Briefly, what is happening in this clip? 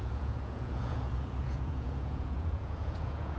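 Motorcycle engine running at low speed, a steady low rumble picked up by a helmet-mounted camera.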